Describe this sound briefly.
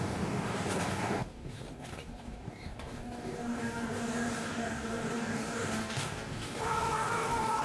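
Passenger train running at speed, heard at an open door: steady wheel and rail noise with clickety-clack over the rail joints.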